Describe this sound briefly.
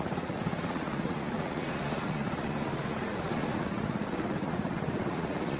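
Steady aircraft engine noise on a carrier flight deck.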